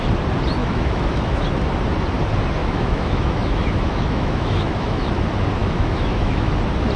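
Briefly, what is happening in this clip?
Steady rushing outdoor noise, heaviest at the low end like wind buffeting the microphone, with faint high chirps scattered through it.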